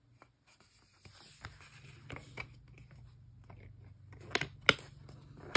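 Plastic DVD case handled as the disc is pried off the case's centre hub: light rustling and small plastic ticks, then a few sharp clicks near the end as the disc comes free.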